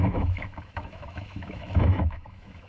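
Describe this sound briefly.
Kayak paddle strokes splashing and river water rushing over a plastic whitewater kayak running shallow rapids, with frequent irregular splashes and knocks.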